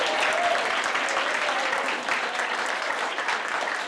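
Audience applauding: many people clapping, slowly tapering off.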